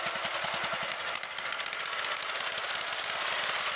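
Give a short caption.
Snapper LT11 lawn tractor's engine running as it drives and pushes a front plow blade through light snow.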